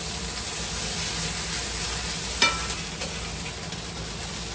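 Slices of beef tongue and kimchi sizzling steadily in beef tallow on an electric grill plate. About halfway through there is one sharp metallic clink of the tongs against the plate.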